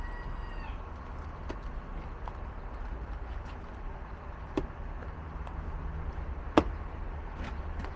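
A rooster crowing briefly at the start, one pitched call that drops away at its end, over a steady low rumble. Two sharp knocks come about four and a half and six and a half seconds in, the second the loudest sound.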